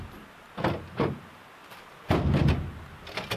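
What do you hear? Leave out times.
Pickup truck cap's rear window clicking open.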